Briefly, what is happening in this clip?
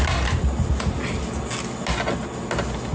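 Irregular light clicks and taps of a Phillips screwdriver working a screw out of the underside of a laptop, with hands handling the case.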